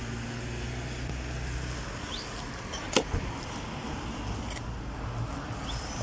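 Low, steady rumble of distant road traffic, with one sharp click about three seconds in.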